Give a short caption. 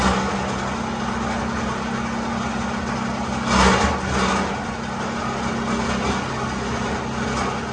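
An electric motor driving a steel drum by belt and pulley.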